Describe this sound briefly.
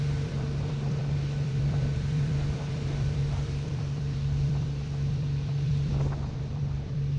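Motorboat engine running at a steady, unchanging pitch while underway, with water rushing past the hull and wind buffeting the microphone.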